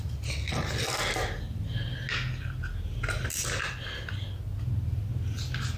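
Light clicks, taps and scrapes of a homemade PVC-sheet battery box and its cover being handled as the top cover is fitted, with a rustle about a second in and two sharp clicks in the middle.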